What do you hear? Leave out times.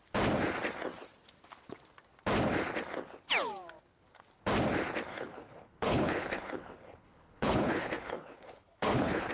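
Gunfire.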